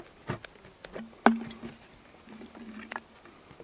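Hands handling a leather water flask: a run of small clicks and taps, with one sharper knock about a second in, each followed by a brief low hum.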